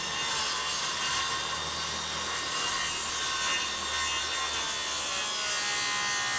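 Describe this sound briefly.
Makita corded magnesium circular saw cutting through OSB roof sheathing, the opening for a roof vent, with a steady motor whine under the cutting noise.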